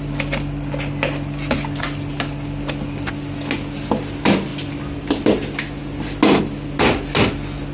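Hard plastic body shell of a battery-operated toy ride-on motorbike knocking and clicking as it is handled and pressed into place on the frame. The knocks grow louder in the second half, the loudest about six seconds in, over a steady low hum.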